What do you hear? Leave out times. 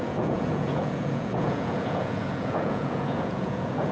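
HC85 hybrid express train running at speed, heard from inside the passenger car.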